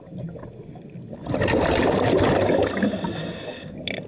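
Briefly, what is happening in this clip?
A diver breathing underwater through a regulator.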